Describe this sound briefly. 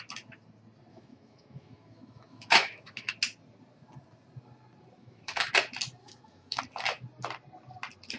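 Poker chips clacking together as they are stacked and dropped into a plastic chip rack.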